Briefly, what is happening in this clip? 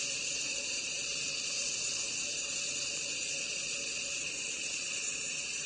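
Dental scaling of heavy tartar: the ultrasonic scaler's water spray and the suction tip give a steady high hiss.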